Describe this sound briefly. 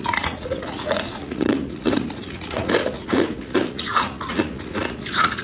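Hard ice cubes being bitten and crunched between the teeth, a quick, uneven series of crisp cracks that goes on all through.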